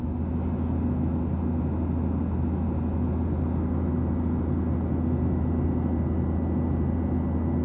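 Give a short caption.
Steady airliner cabin noise inside a Boeing 737-800 in flight: the CFM56-7B jet engines and the rush of air past the fuselage, with a low hum.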